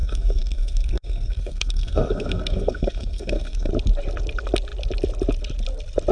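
Water bubbling and gurgling in many small irregular pops, heaviest through the middle, over a steady low hum.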